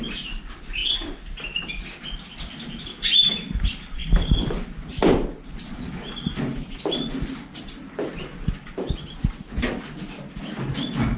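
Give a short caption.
Caged finches and canaries in a breeding room (European goldfinches, hooded siskins and colour canaries).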